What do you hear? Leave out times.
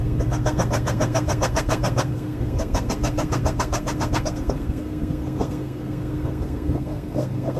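Fountain pen with an ultra-flex nib scratching on sketchbook paper in runs of quick, even hatching strokes, over a steady low hum.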